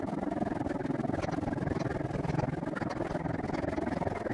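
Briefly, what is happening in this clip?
Steady wind rush and rolling rumble on a bicycle-mounted camera's microphone while riding, with faint scattered clicks of rattle.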